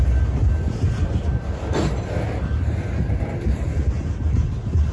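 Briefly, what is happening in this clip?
Freight train of covered hopper cars rolling past close by. A steady low rumble carries wheels clacking irregularly over the rail joints.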